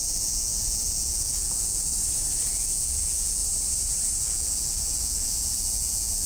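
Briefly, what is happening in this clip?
A dense, steady shrill chorus of cicadas, swelling and easing slightly, with a low rumble underneath.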